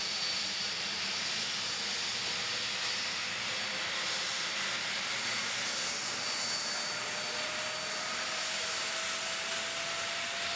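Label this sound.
jet engine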